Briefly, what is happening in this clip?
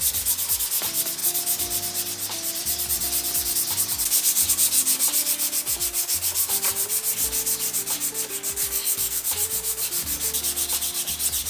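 Sandpaper rubbed by hand in quick, even back-and-forth strokes over a primed plastic scooter fairing panel, scuffing the spots that are about to be filled with body putty.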